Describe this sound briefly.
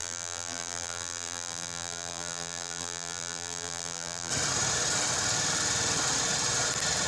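Electric drill spinning a hickory dowel through a rod-cutting die, the motor running as the die shaves the hard wood with a steady rasping scrape.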